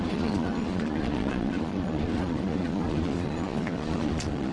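Passenger train running along the line, heard from inside a sleeper carriage: a steady rumble of wheels and carriage, with a few faint clicks.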